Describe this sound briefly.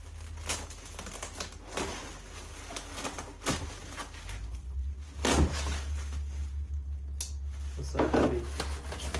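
A cardboard parcel being unpacked by hand: brown packing paper crumpling and rustling and bubble wrap crinkling, with scattered knocks and scrapes of the box and its flaps.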